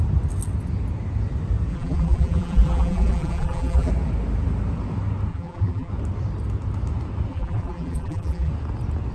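Street traffic: a steady low rumble, swelling as a vehicle passes about two and a half to four and a half seconds in, with a few faint light clicks.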